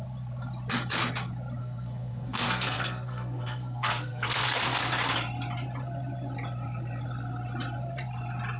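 Excavator diesel engines running steadily, with several short metallic clanks and rattles from the tracks and bucket as the bogged-down machine works its boom, the longest clatter about four and a half seconds in.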